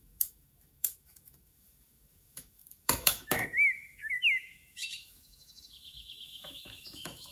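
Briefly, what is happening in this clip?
Kitchen scissors snipping through a stack of thin warqa pastry sheets, with light clicks of the blades and papery rustling as the sheets are handled.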